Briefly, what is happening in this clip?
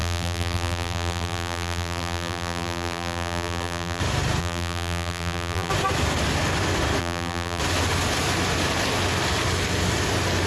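Road traffic at close range.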